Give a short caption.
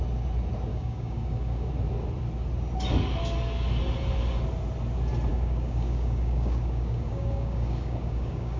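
Hankyu 1300 series electric train with Toyo IGBT traction running at speed: a steady low rumble with short steady tones coming and going.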